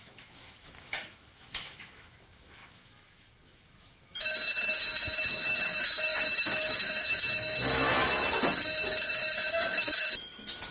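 School bell ringing loudly for about six seconds, starting suddenly a few seconds in and cutting off abruptly near the end, signalling the end of the lesson. Before it, a quiet classroom with a few small knocks.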